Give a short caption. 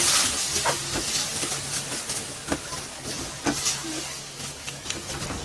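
Eggplant bharta sizzling in a metal kadai while a spatula stirs and scrapes it, with many short scrapes and taps of the spatula against the pan.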